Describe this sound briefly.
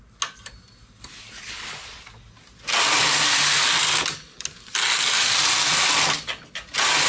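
Knitting-machine carriage.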